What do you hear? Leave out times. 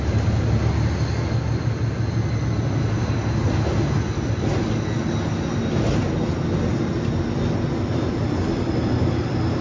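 Volksbus 18.280 OT's MAN D08 inline six-cylinder diesel running, heard from inside the bus cabin as a heavy rumble that swells and eases. Over it sits a high whistle in two tones that drifts slowly up and down. The whistle is put down to the air-conditioning belt, though it could be the turbo.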